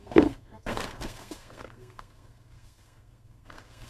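Fabric bags stiffened with foam stabilizer being handled and set down on a table. There are a couple of soft thumps in the first second, then faint rustling and shifting.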